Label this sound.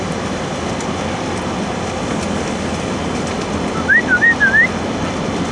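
ambient noise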